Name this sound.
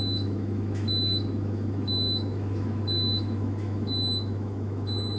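dishwasher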